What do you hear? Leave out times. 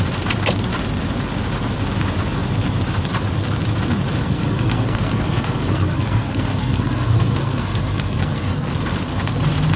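Rain hitting a car's windshield and roof, heard from inside the cabin: a steady wash of rain with scattered small ticks of drops, over a low rumble.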